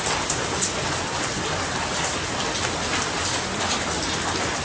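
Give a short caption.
Steady rain: an even hiss dotted with many small, sharp drop ticks.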